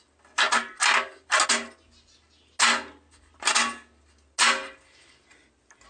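Spring-loaded rear self-leveling legs on a Whirlpool/Kenmore washer's steel base frame, rocked by hand through their free play. They give six sharp metallic clanks at uneven intervals, each ringing briefly.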